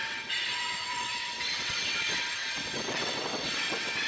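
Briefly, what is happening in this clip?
Covered grain hopper cars rolling through a curve, their wheels squealing in several high, steady tones that come and go over the rumble and clatter of wheels on rail.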